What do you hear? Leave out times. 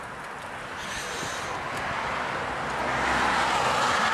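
Road traffic passing on the street.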